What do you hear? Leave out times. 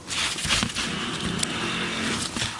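Small clicks and scrapes of a metal pick working at a stuck cork gasket in a Tillotson carburetor's cover, with the rustle of gloved hands handling the carburetor.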